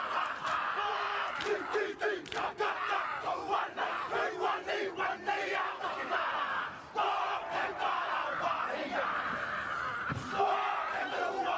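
A team of men chanting and shouting a Māori haka in unison, broken by frequent sharp slaps and stamps.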